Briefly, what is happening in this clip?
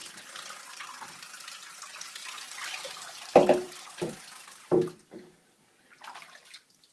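Water pouring and trickling into bathwater through a bath-toy funnel and water wheel, in two spells of steady hiss.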